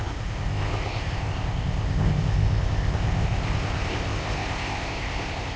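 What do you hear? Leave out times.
Heavy diesel truck engine heard from inside the cab, pulling away from a stop.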